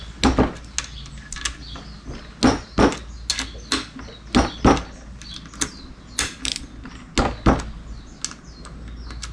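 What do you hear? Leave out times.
A wrench tightening the float bowl screws on a carburetor to 50 inch-pounds: a run of sharp metallic clicks and clinks, irregularly spaced and sometimes in quick pairs.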